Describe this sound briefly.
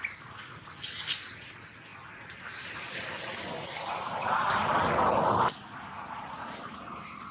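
Steady high-pitched insect drone.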